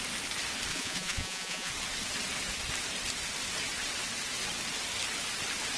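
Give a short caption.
Steady rain falling on shrubs and a ground of dead leaves: an even, continuous hiss of many drops, with no let-up.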